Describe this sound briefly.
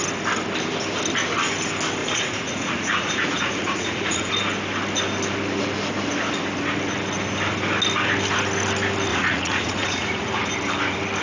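Dogs playing rough together: a Rottweiler, a Queensland heeler and a golden retriever whining and yipping in short bursts, with scattered scuffs, over a steady low hum.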